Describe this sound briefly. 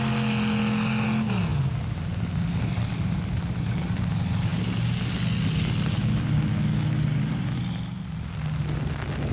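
Big engine of a mud-bogging truck running hard under load in the mud.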